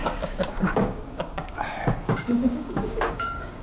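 A few scattered clinks and knocks of drinking glasses, bottles and cans, the sharpest about a second in, with brief murmured voices.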